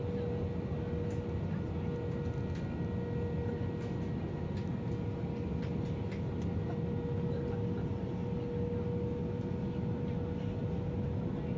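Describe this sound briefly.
Airliner cabin noise: a loud, even rumble of engines and rushing air with a steady whine held at one pitch.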